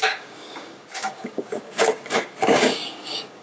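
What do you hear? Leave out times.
Gloved hands handling an Antminer board controller and its aluminium frame: irregular small clicks, taps and rubbing of metal and plastic parts.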